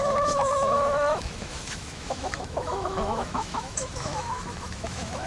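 Backyard laying hens calling: one long, even call of about a second and a half, then several shorter clucks that shift in pitch.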